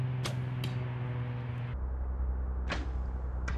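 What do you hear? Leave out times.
A compound bow shot at a whitetail buck: a sharp crack of the string's release.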